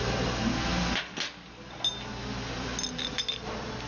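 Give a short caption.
Metal tool knocking and clinking against the gate valve's stem and packing area as the stem seal packing is pushed down into place.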